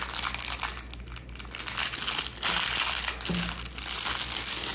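Thin clear plastic packaging sleeve crinkling irregularly as fingers work it open by hand.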